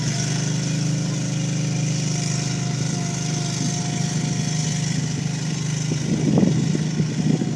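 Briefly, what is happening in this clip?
The engine of an amphibious rigid inflatable boat running steadily as the boat drives on its wheels across the sand.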